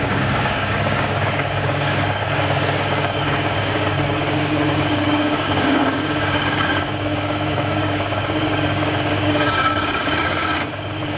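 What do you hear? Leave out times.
Wood lathe motor running steadily while a hand-held turning chisel scrapes and cuts a spinning wooden cylinder, a continuous rasping shave over a steady hum.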